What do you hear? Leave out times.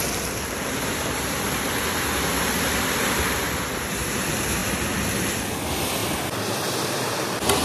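Steady rush of a forest stream and small waterfall.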